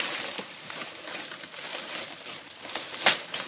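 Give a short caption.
Large fan-palm leaves rustling and swishing as the cut fronds are handled and dragged.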